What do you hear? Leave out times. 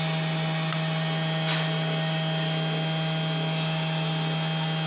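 Small desktop PCB milling machine running, its DC spindle motor giving a steady hum with several overtones.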